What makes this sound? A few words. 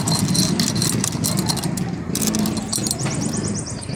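timing chain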